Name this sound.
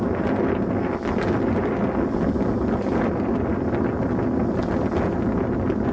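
wind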